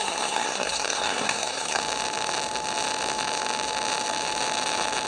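MIG/MAG welding arc from a 500-amp semiautomatic welder burning steadily with a dense crackling hiss, laying a bead on thick steel at high current. A steady high whine runs alongside.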